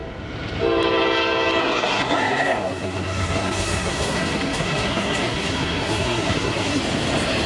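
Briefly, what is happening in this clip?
Freight train passing with the steady noise of wheels on rail and car clatter.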